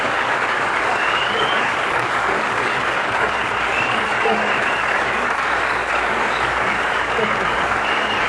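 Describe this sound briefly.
A large audience applauding and cheering. The clapping starts suddenly and keeps up steadily, with shouts and whistles rising over it.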